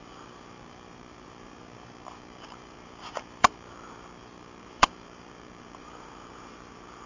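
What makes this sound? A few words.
clicks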